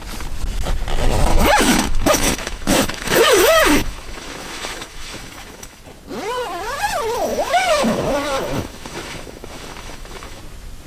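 A tent door zipper being pulled in two long runs, its rasp rising and falling in pitch as the pull speeds up and slows around the curve of the door.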